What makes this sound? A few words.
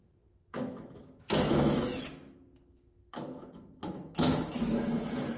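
cordless drill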